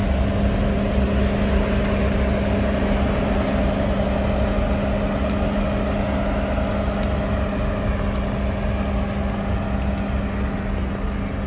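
Road traffic on a wet road, with a steady low mechanical hum that holds an even pitch and stops near the end, over a constant low rumble.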